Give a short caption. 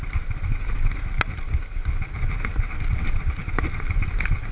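Mountain bike riding fast over a rough grassy dirt track, with wind buffeting the camera's microphone as a steady low rumble. A steady hiss runs under scattered sharp clicks and rattles from the bike bouncing over bumps.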